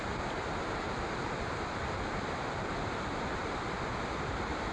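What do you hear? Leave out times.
Mountain torrent rushing over rocks: a steady, even rush of water.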